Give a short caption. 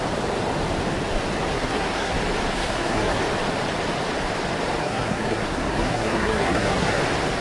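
Ocean surf breaking on a sandy beach.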